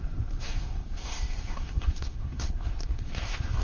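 Paper pages of an old kit manual being handled and turned: a run of dry rustles and flicks starting about half a second in, quicker and louder near the end as pages are flipped, over a steady low hum.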